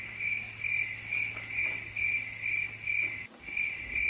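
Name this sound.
cricket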